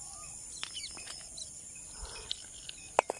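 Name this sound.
river water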